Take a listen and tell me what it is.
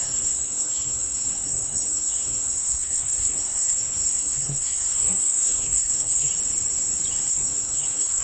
Forest Evening #1
Stereo field recording taken at 6:15PM deep in the woods of rural North Carolina on the eastern seaboard of the United States. Largely free of human sounds.